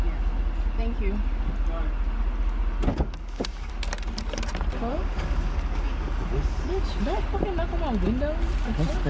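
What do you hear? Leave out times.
Car engine idling, a steady low rumble heard inside the cabin, with a few clicks and rustles of plastic packaging being handled.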